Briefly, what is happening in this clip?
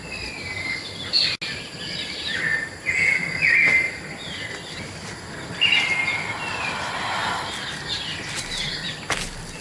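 Birds chirping in forest ambience.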